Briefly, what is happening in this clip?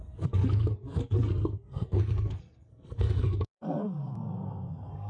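Lions roaring: about six loud, deep grunting roars in quick succession. After a sudden cut, several lions roar together in one overlapping chorus whose pitches fall.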